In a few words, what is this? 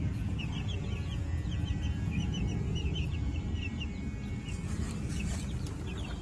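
chicken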